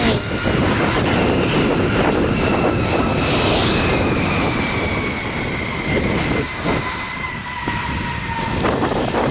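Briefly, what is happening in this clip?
Mountain bike rolling fast on asphalt, with wind on the microphone. A thin, steady whine from the wheels drifts slowly up and down in pitch with speed, and a few short gusts stand out.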